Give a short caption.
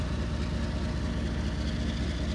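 Diesel engine of a CN GE ES44AC locomotive running steadily as it pulls a tank-car train, a loud, deep, even hum with a steady tone above it.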